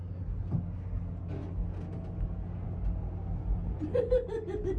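Steady low machine hum inside an enclosed Ferris wheel gondola as the wheel turns, with a few faint clicks and a brief voice near the end.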